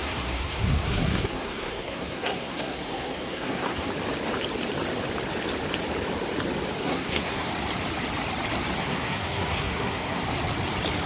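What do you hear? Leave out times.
Steady heavy rain falling on leaves and ground, with scattered sharp drop ticks.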